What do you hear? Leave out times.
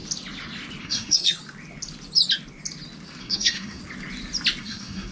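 House sparrows and silvereyes (waxeyes) chirping and twittering: many short, high chirps and quick down-sliding notes.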